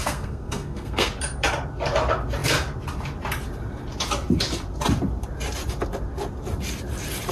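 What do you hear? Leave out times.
Scattered light clicks and taps of plastic engine-cover parts being handled and worked loose by gloved hands.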